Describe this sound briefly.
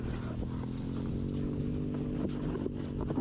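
Small single-cylinder go-kart engine towing a kneeboard over snow.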